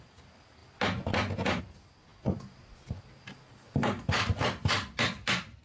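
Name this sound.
hammer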